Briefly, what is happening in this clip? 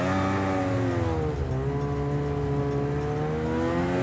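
Snowmobile engines revving up and down again and again, the pitch rising and falling with the throttle over a steady low hum.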